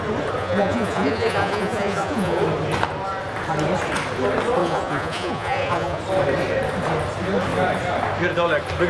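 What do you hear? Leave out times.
Table tennis balls clicking off tables and bats in rallies at several tables at once, a steady scatter of sharp clicks throughout.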